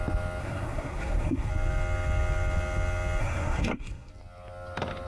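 Smoke machine's pump humming steadily while it pushes smoke into the engine to find a vacuum leak, with a few light knocks of handling. A sharp knock about three and a half seconds in, after which the hum is quieter.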